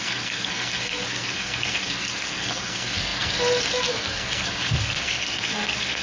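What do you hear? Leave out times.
Steak sizzling steadily in a frying pan, with a few sharp clicks of metal tongs.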